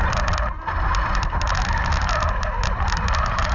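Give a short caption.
Radio-controlled model Panther tank running, heard from on board: a steady whirring of its drive motors, gearboxes and tracks over a low rumble.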